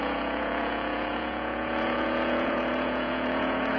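Citroen ZX's 1.9 litre XUD9 diesel engine idling steadily, heard from inside the car's cabin.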